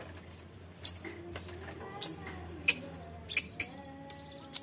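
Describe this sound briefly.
Sunbird (sogon) calling.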